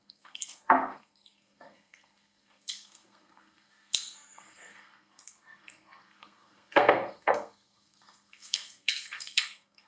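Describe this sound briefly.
Eating by hand: wet squelches and smacks of rice mixed with dal and curry on the plates, and chewing with lip smacks, coming as irregular short sounds.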